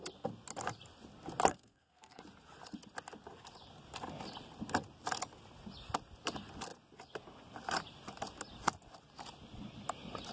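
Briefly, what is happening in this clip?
Loose saw chain clinking and rattling as gloved hands work it around the chainsaw bar and drive sprocket, with many irregular small metal clicks and taps.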